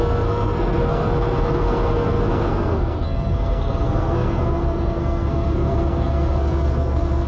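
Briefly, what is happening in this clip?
Truck engine and road noise at highway speed, heard from inside the cab as a steady low drone.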